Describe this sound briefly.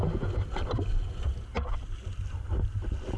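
Shallow river water splashing and sloshing against a waterproof action camera held at the water's surface and moved through it, with a low buffeting rumble and many short irregular splashes.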